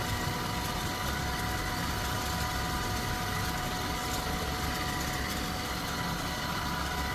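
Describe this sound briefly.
Wood lathe running steadily as lacquer is applied to a spinning charpai leg: the motor gives a constant whine over a low rumble.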